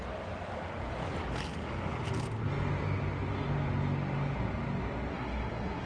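Steady rumble of road traffic, with a low engine hum swelling about two and a half seconds in and two faint clicks about one and a half seconds in.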